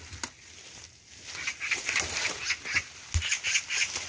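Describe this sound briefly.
Magpies giving their harsh, rattling chatter.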